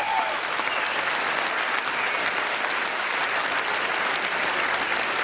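A large crowd of students clapping together in a lecture hall: dense, steady applause.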